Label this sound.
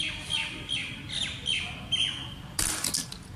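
air rifle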